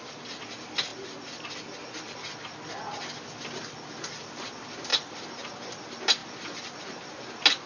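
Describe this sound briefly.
A paintbrush mixing paint on an aluminium foil palette pan.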